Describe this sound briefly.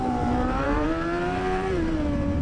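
Sportbike engine held at high, nearly steady revs through a long wheelie, with road and wind noise underneath.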